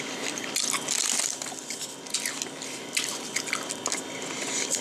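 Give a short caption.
Crunchy hard-shell tacos being bitten and chewed close to the microphone: the fried corn shell cracks in many sharp, crisp crunches, with chewing between them.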